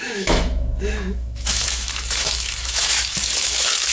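Trading-card pack wrapper crinkling as it is handled and torn open, a dense rustle starting about one and a half seconds in.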